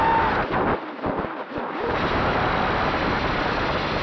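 FPV quadcopter's motors and propellers, heard through its onboard camera as a loud rushing of prop wash and wind with a steady motor whine. The whine stops and the sound falls away for about a second, the throttle briefly cut during a manoeuvre, then the full rushing sound returns.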